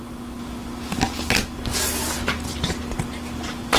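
Pokémon trading cards being handled and set down on a wooden tabletop: two sharp taps a little over a second in, a brief papery rustle around two seconds, and another tap near the end, over a faint steady hum.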